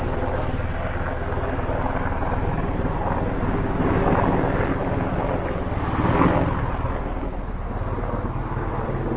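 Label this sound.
aircraft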